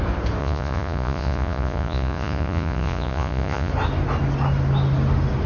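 A dog giving a string of short, high-pitched whimpering calls over a steady low hum.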